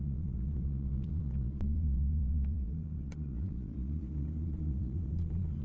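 Nissan 180SX engine and exhaust heard from inside the cabin while creeping along at low speed: a low, steady rumble that swells about one and a half seconds in and eases back about a second later. A few faint clicks sound over it.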